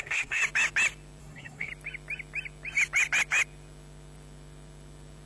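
Ospreys calling: a rapid series of high, shrill whistled notes, about five a second, that stops after about a second. A few fainter notes follow, then another short loud run around two and a half seconds in, after which the calling stops.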